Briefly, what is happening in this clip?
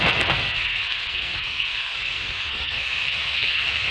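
Outdoor ambience at a bald eagle nest high in a tree: wind rumbling on the microphone and rustling through the branches, over a steady high-pitched hiss.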